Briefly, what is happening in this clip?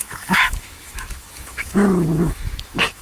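Two dogs, a beagle and a dark shaggy dog, at play: a few short barks.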